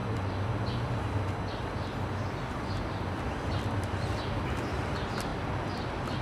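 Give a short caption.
Outdoor background: a steady rumble and hiss with a low hum, and small birds chirping in short high notes throughout.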